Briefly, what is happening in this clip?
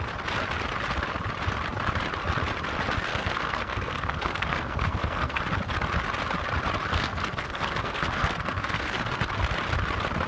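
Motorcycle on the move: steady engine and road noise under an even rushing hiss that holds at the same level throughout.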